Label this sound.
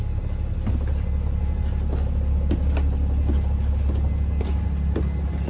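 bus engine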